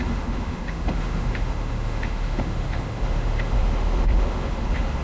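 Car turn-signal indicator ticking steadily, about three ticks a second, over low engine and road rumble inside the cabin. A single low thump comes about four seconds in.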